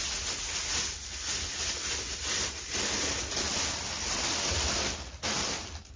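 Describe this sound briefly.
A thin plastic bag crinkling and rustling as shoes are packed into it and the bag is handled and knotted shut.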